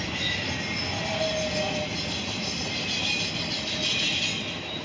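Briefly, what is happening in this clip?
Double-stack intermodal freight train rolling past steadily, its wheels rumbling and clicking along the rails, with brief high wheel squeals now and then.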